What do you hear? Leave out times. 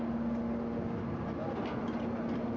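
Y81-3150 hydraulic scrap metal baler running: a steady machine hum with several held tones that come and go, and occasional sharp metal knocks.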